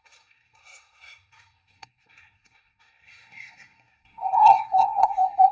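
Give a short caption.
Bangkok-type zebra dove (perkutut) singing.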